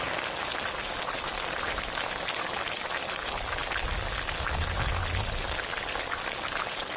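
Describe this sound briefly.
Pork frying over a fire.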